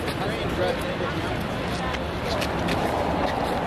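Indistinct voices of people talking in the background over a steady low rumble, with a few faint clicks.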